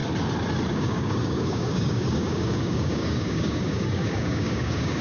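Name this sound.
toy train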